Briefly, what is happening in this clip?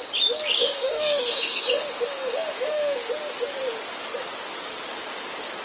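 Night ambience: an owl hooting in two long runs of short, quick hoots, with bursts of high bird chirps between them over a steady hiss.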